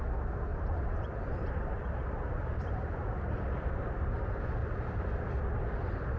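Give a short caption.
Steady low rumble of highway traffic.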